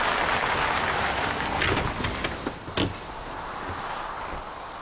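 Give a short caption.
Tyres of a Honda SUV crunching over a gravel road as it comes closer and pulls to a stop.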